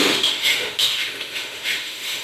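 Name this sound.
wok and spatula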